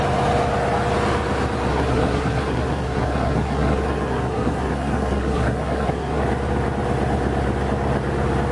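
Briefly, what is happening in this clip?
A boat's engine running steadily at a constant speed while the boat is under way, a continuous hum with a rushing noise over it.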